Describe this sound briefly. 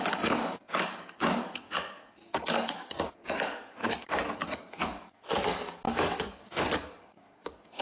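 Plastic and glass toiletry and makeup containers being set down and knocked into clear acrylic drawer organizers.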